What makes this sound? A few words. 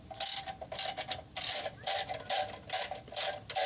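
ratchet wrench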